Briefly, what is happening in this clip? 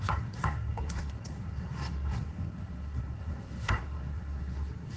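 Kitchen knife slicing peeled raw potatoes on a cutting board: irregular sharp knocks of the blade striking the board, some in quick clusters, over a steady low hum.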